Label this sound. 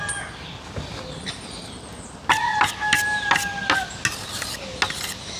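rooster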